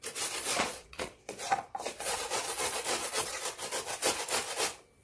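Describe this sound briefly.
Peeled salad cucumber being grated on the coarse side of a stainless steel box grater.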